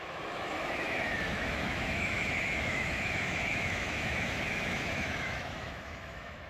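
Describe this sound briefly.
An LNER Azuma (Class 800/801) high-speed train passing at speed.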